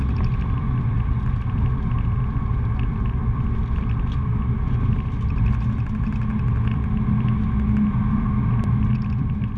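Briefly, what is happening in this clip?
Car engine heard from inside the cabin, revving hard under acceleration.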